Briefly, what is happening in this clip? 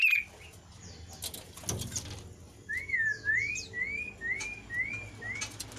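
Chestnut-capped babbler (kasu-kasu) singing.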